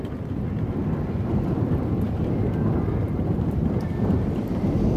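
Thunder rumbling, building over the first second or two and rolling on steadily, with heavy rain falling.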